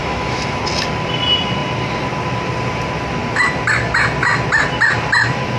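Interactive finger monkey toy chattering: a quick run of about seven short, high chirps about three and a half seconds in.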